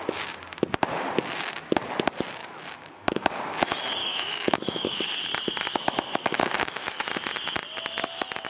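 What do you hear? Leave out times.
Class C consumer fireworks going off in quick succession, a dense run of sharp cracks and bangs as shells launch and burst.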